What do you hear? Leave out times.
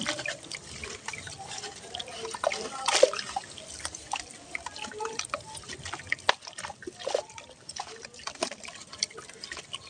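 Wet sand slab crumbled by hand into a basin of muddy water: irregular splashes and drips as clumps and grains fall in.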